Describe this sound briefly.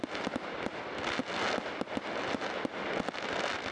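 Fireworks display in full barrage.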